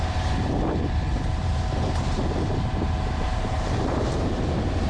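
Steady low rumble of wind buffeting the microphone aboard a sailboat under way.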